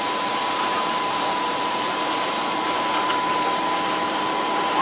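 DR class 243 electric locomotive's cooling blowers running: a steady rushing whir with a steady high whine over it.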